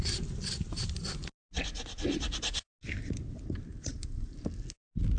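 Scraping and scratching with scattered sharp clicks over a low rumble, broken into short pieces by abrupt cuts to silence.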